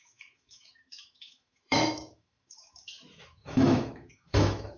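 Water poured from a glass jug into a cooking pot trickles faintly, then three sharp knocks about two, four and four and a half seconds in as the jug is set down and the pot is handled on the countertop.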